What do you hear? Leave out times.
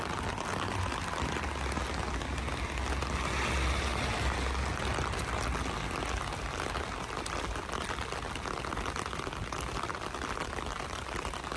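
Light rain falling, a steady patter of many small drops.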